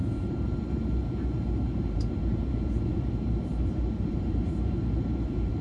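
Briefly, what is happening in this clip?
Steady cabin noise inside a Boeing 737-800 airliner in flight: an even low rumble of airflow and engines, with a faint high steady whine over it.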